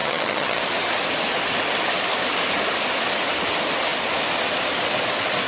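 Shallow, fast river rushing steadily over stones in a riffle.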